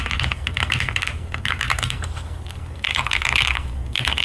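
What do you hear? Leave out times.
Mechanical keyboard with stock Gateron Cream Soda linear switches, TX stabilizers, a top-mounted POM plate and GMK Devoted keycaps, with paper-towel and force-break mods, being typed on fast: keystrokes clack in rapid streams.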